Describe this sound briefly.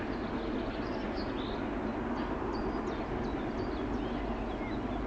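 Steam-hauled passenger train with locomotive 97 501 heard from far off as a steady rumble, with no separate exhaust beats standing out. Birds chirp briefly and repeatedly above it.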